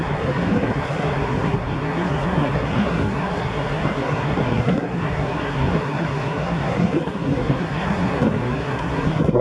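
Wind buffeting the microphone: a steady rushing rumble that thins out briefly about nine and a half seconds in.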